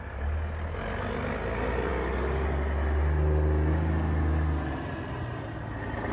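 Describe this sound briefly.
Loud straight-piped diesel of a Peterbilt dump truck pulling away.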